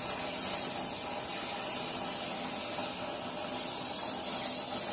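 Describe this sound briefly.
A lathe running with a steady hum while sandpaper is held against the spinning turned spindle, making a loud hiss.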